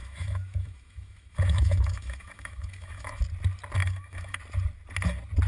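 Low, uneven rumbling and buffeting from a GoPro mounted on a paintball marker as it is carried on the move, with scattered knocks and clicks.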